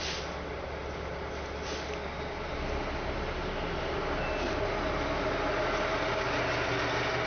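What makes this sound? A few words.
vehicle engine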